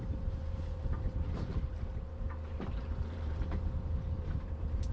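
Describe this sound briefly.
A small fishing boat at sea: a steady low hum with a steady mid-pitched tone from its machinery, wind buffeting the microphone, and scattered knocks.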